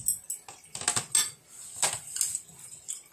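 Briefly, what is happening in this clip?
Chopsticks tapping and clicking against a plate as a child picks up rice: a string of short, irregular taps, about eight in all.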